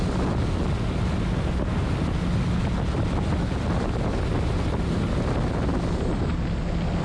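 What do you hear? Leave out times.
Wind rushing over the microphone of a camera mounted on a motorcycle at highway speed, over the steady hum of the motorcycle's engine.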